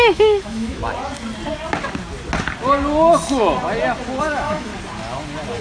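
Two sharp racket hits about half a second apart, in an outdoor net game, among people's voices calling out.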